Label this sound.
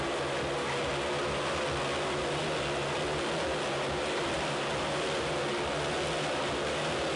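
motorcycle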